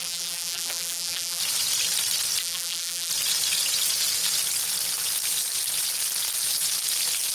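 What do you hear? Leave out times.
Marinated chicken pieces sizzling in shallow oil in a pan: a steady crackling hiss with many small pops, the oil spitting because of the watery spice marinade on the chicken.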